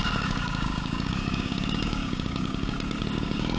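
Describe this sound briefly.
Dirt bike engines: one idling close by with a fast, even firing beat.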